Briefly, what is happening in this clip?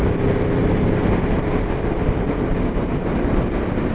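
Aprilia Tuono V4 engine through an SC Project SC1-R slip-on exhaust, heard onboard at speed with heavy wind rush.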